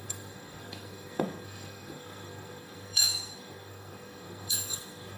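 A spoon clinking against a bowl while eating: a soft knock about one and a half seconds in, then two sharp ringing clinks, the first the louder, over a low steady hum.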